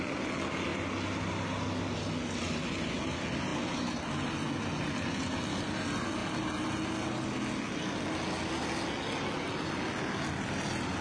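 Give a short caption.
Engines of a field of Ford stock cars running hard round a figure-8 track: a loud, steady mix of several engines, their pitches rising and falling as cars pass.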